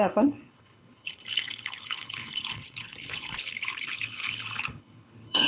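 Water poured in a steady stream from a steel pot onto a bowl of mixed flour, running for about three and a half seconds. Near the end comes a single sharp metallic clink.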